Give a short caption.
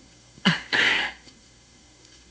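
Street-scene sound.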